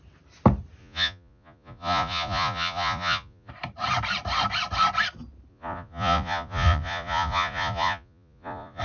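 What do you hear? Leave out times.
Light, scattered scratches and clicks of a pointed tool cleaning out the fret slots of an ebony fretboard.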